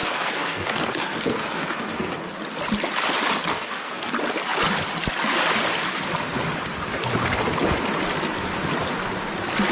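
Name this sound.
ocean waves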